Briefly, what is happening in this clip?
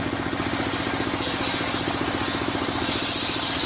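Engine of a portable circular sawmill running steadily with a hard, knocking beat. A higher rasping hiss comes and goes several times as the blade cuts through red sengon wood.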